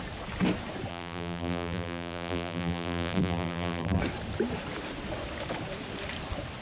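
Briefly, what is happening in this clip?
Fishing boat sitting on a river: steady water and wind noise against the hull, with about six dull knocks and thumps aboard.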